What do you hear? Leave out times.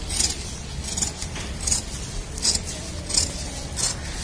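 Large steel tailor's shears cutting blouse fabric along the armhole curve.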